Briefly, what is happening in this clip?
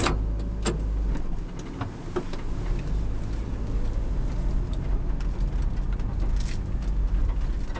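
Scattered knocks and clicks as a driver gets into a kei truck's cab.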